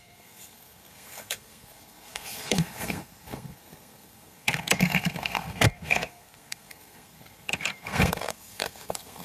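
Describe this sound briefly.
IBM PC Convertible 5140 keyboard being handled, its plastic and metal parts clattering, clicking and scraping in irregular bursts.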